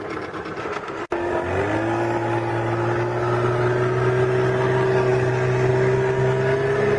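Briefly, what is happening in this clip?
Boat's outboard motor running steadily.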